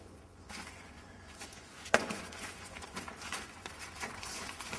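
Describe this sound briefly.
Handling noises on a microlight trike's seat frame.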